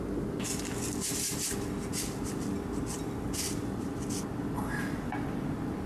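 A ceramic plate and a wooden serving board handled and slid across a cloth-covered table: short rustles and scrapes, the thickest cluster about a second in, and a light click near the end, over a steady low hum.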